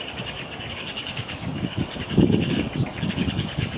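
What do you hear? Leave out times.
Small songbirds chirping and trilling with many short, high notes, over a low, irregular rumble.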